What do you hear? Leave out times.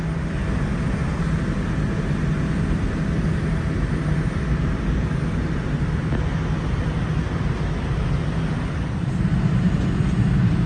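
Steady low rumble and hum of a Boeing 787-9's cabin air conditioning.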